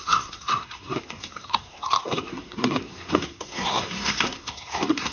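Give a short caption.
Hard ice cubes being bitten and crunched between the teeth.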